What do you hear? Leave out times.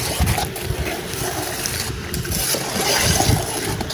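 Wind rumbling on the microphone, broken by a few sharp knocks and scrapes.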